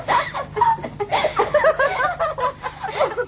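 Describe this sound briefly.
Girls giggling and laughing in quick, repeated bursts.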